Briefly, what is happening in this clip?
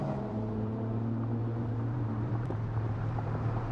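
Mitsubishi Lancer Evolution X's turbocharged four-cylinder engine, tuned to about 800 wheel horsepower, pulling hard through the gears. Its pitch climbs and drops back at each shift, over a steady low drone.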